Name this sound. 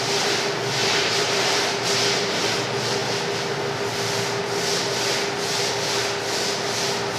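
paint roller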